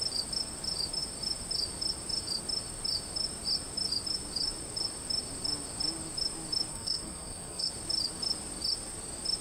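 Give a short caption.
Cricket-like insect chirping in a fast, even pulse, with a constant high whine above it.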